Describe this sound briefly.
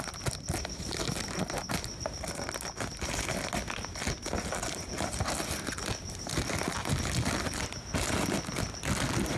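Plastic shrink wrap being torn and crumpled off a cardboard hobby box: continuous irregular crinkling and crackling with occasional sharper tears. A cricket's steady high trill runs behind it.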